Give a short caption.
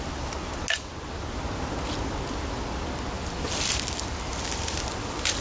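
Hands working in dry leaf litter and twigs on the ground: soft rustling.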